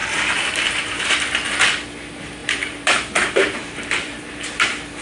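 A child's small plastic three-wheeled kick scooter rolling across a concrete floor, its wheels and frame giving a handful of sharp clicks and rattling knocks. A faint steady hum sits underneath.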